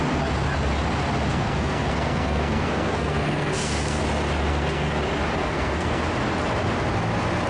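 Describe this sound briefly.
Steady loud din of a Mexico City Metro station.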